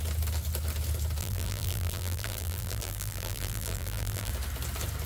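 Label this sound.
rain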